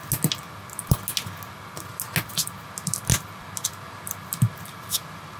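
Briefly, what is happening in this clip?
Small Lego-compatible plastic bricks being snapped together and pressed onto plates by hand: irregular sharp clicks, sometimes two or three in quick succession.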